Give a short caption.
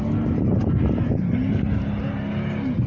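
Off-road race truck engine running hard along the course, its pitch rising and falling over a rough, steady rumble.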